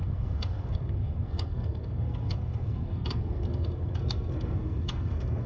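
Wind rumbling on a bike-mounted camera's microphone while riding, with the rental bike's front rack and frame clicking and rattling irregularly over the cracked pavement.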